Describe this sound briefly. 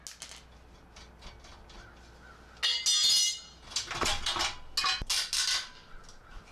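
Scattered clinks, taps and clicks of hand tools working the rear shock's mounting bolt.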